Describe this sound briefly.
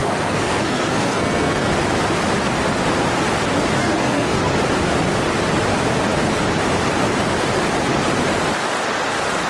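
Large waterfall in flood, muddy water pouring over a wide rock ledge: a loud, steady rushing sound.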